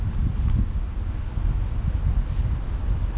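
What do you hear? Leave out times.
Wind buffeting the microphone as a car drives along, giving an unsteady low rumble with road noise underneath.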